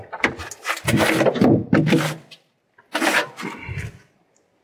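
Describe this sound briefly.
A large log being rolled on a sawmill bed with a cant hook: wood and steel knocking and scraping in several uneven bursts as the log is levered over.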